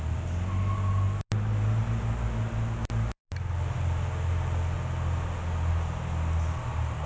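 Steady low rumble, cutting out abruptly three times where short trail-camera clips are joined.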